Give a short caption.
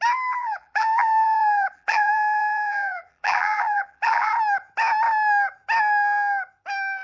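A puppy howling: about ten short, high, held howls in a row, some sliding up or down in pitch.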